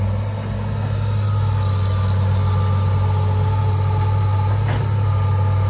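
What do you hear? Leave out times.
Heavy diesel engines running steadily, the Hitachi excavator working and the three-wheeled công nông farm truck idling beside it, with a few sharp knocks as soil is dumped into the truck's bed.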